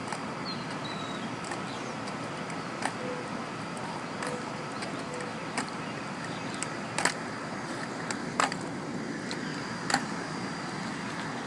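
Metal forearm crutches clicking on a concrete sidewalk with each stride: light, sharp clicks about every second and a half over a faint steady outdoor hiss.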